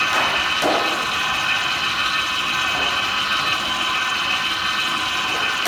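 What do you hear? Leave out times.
Vertical slow juicer running steadily, its motor and gearbox whirring as the auger crushes celery fed down the chute. A few sharp cracks break through as the stalks are crushed.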